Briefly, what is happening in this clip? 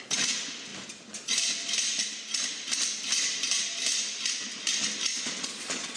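Heavy battle rope slapping against a concrete floor in repeated impacts.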